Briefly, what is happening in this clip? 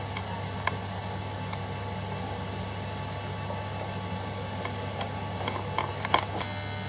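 A steady low electrical hum, with a few faint sharp clicks.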